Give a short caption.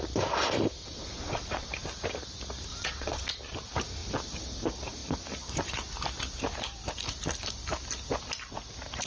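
Close-miked mouth sounds of eating seafood from a spicy broth.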